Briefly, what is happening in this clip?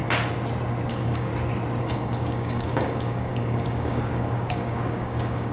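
Whole spices in warming ghee in a non-stick wok, giving a few faint, scattered ticks and small pops over a steady low hum: the ghee is not yet hot enough to sizzle.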